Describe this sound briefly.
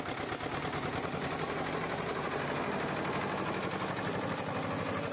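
Diesel engines working under load: a farm tractor hauling a trolley of dug earth and a tracked SDLG excavator digging.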